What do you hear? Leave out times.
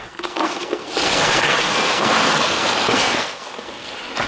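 Broken drywall sheets being scraped up off the floor and handled.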